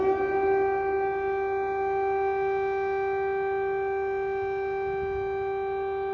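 Air-raid siren winding up in pitch, then holding a loud, steady wail on one note.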